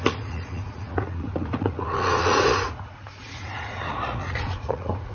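A man breathing out hard through his mouth around a super-hot chili lollipop, the longest breath about one and a half seconds in, with a few faint taps and handling of a tablet and a steady low hum underneath.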